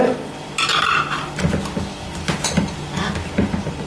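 A metal twist-off lid set on a glass jar and screwed down tight by hand: a series of small clinks and scraping clicks of metal on glass.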